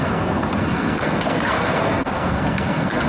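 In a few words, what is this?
skateboard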